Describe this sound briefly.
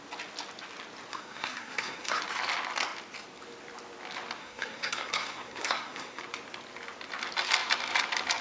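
Dogs eating dry kibble from bowls: rapid, irregular crunching and clicking of chewing, busier in some stretches and quieter in others.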